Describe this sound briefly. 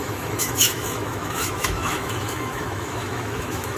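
Meat frying in a cast-iron kazan with a steady sizzle, cooking off its liquid, while a metal spoon stirs it with a few light clinks against the pot.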